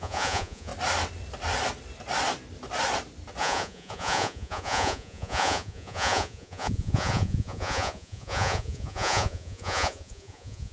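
Corn being rubbed up and down a hand grater standing upright in a plastic basin: regular rasping strokes, about two a second, that stop near the end.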